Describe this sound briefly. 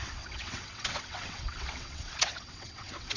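Water splashing and dripping as a wet mesh shrimp net is lifted out of shallow river water, with scattered sharp splashes.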